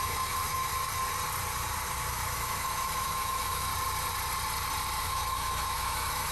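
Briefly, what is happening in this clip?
Oreck Orbiter orbital floor machine running steadily, its brush scrubbing wet tile and grout: a steady motor hum with a constant whine.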